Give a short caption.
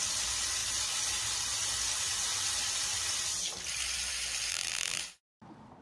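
Bathroom washbasin tap running at full flow into the basin, a steady rush of water.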